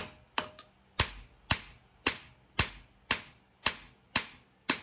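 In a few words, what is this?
hammer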